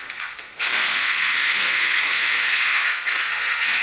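A hand scoring cutter drawn along a large ceramic tile's glazed face against a wooden straightedge, giving a long, scratchy hiss that starts about a second in, dips briefly near the end, then carries on. This is the score line for snapping the tile.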